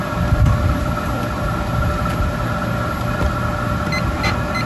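Treadmill motor, driven by a BC KING I controller under test, running steadily at low speed with a constant hum and whine. There is a thump about half a second in. Near the end the console gives a few short beeps as the speed-up button is pressed.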